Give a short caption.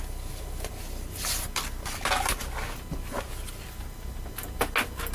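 Electric die-cutting and embossing machine's motor running steadily.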